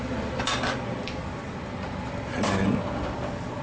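Kitchen room noise: a steady low hum with a few light clicks and clinks of dish handling about a second in, and one short louder sound a little past halfway.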